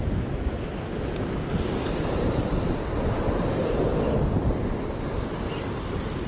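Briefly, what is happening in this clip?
Rough surf churning and breaking below the pier, with wind noise on the microphone; a steady, loud wash of sound.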